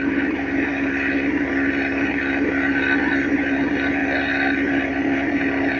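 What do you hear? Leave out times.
Steady droning background noise with a constant hum, unchanging throughout.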